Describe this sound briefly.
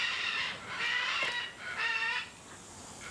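Grey junglefowl calling.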